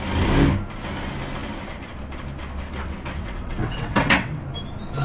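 Jack industrial sewing machine running steadily as it stitches a narrow fabric strap. It stops about four seconds in with one sharp click.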